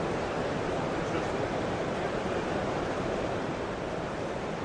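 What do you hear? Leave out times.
Steady murmur of a large, crowded exhibition hall: many distant voices blurred into one even noise, with no single voice standing out.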